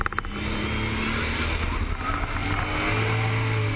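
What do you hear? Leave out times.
Toyota Supra's engine at full-throttle track speed, its note climbing and falling as it works through the gears, over heavy wind and road noise.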